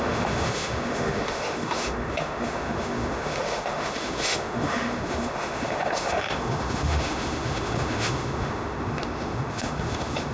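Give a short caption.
Handling noise from a phone camera being moved and set in place.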